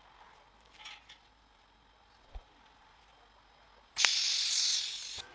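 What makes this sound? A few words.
TIG welder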